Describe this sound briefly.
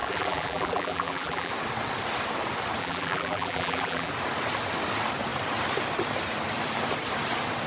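Fountain water splashing steadily as the jets fall and water spills over the basin's rim into the pool.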